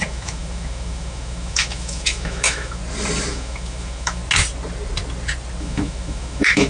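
Plastic pry tool working around the seam of an Ecobee smart sensor's snap-together plastic housing. Scattered small plastic clicks, then a quick run of sharper snaps near the end as the snap latches let go.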